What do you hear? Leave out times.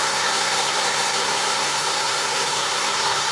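Engine of a self-propelled crop sprayer running steadily as it drives off and away, its sound slowly getting quieter.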